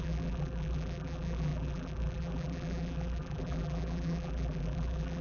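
Steady low hum with an even background hiss, with no other sound apart from a single faint click near the end.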